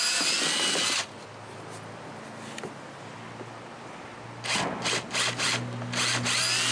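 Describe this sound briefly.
Cordless drill running in about five short bursts, its motor speed rising and falling, as it bores into the rim of a plastic feeder trough.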